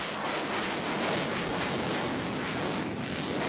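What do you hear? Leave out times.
F-16 fighter jet's engine in afterburner on a low display pass overhead: loud, steady jet noise with rapid crackling.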